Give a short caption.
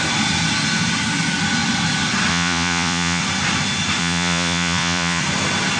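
Gordon Major cylinder vacuum cleaner running steadily, its motor whine over the rush of suction.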